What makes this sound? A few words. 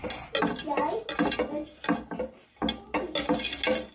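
objects on table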